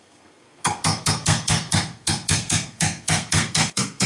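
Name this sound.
pistol parts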